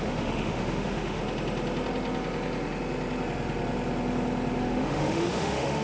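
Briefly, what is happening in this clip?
An engine starts up and runs steadily.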